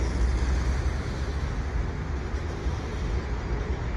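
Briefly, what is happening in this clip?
Freight train of tank cars rolling across a steel railway overpass overhead: a steady low rumble.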